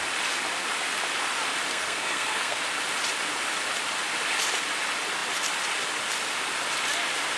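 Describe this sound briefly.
Water from a tiered fountain splashing into its basin.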